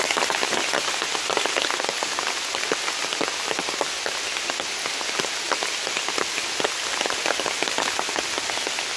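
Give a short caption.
Rain falling on leaves and wet ground, a dense, steady patter of drops.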